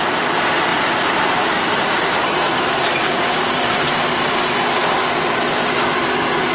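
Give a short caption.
Diesel engines of a John Deere crawler dozer and excavator running while working, a loud steady machine drone that changes abruptly a few times.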